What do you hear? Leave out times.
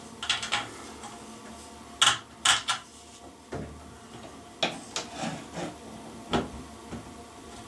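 Irregular plastic clicks and knocks as a round LED ceiling light fitting is handled and pressed against the ceiling, with a screwdriver knocking against it, while its fixing screws are lined up.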